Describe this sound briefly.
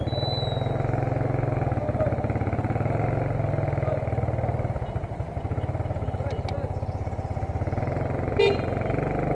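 Motorcycle engine running in moving street traffic, with a steady low rumble.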